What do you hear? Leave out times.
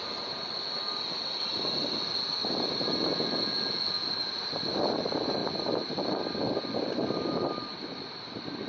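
Berlin low-floor trams passing, steel wheels rolling on the rails with a steady high-pitched wheel squeal.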